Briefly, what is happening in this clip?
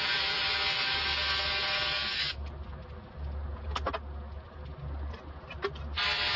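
AC TIG welding arc from an ARCCAPTAIN TIG 200P on aluminum, a steady buzz with hiss.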